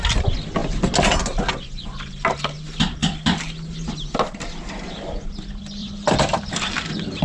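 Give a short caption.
Goats or sheep bleating in short calls while being herded into a low shelter, with several sharp knocks and scuffs from handling them.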